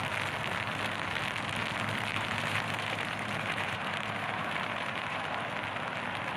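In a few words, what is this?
rain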